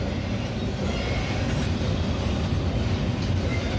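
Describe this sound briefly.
Double-stack intermodal freight train's well cars rolling steadily past: a continuous rumble of steel wheels on rail, with brief high squeaks here and there.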